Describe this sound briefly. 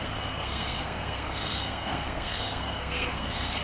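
High-pitched insect chirping in a steady series of short pulses over a faint steady hum, with a few faint splashes or taps as hands rinse small fish in a plastic tub of water.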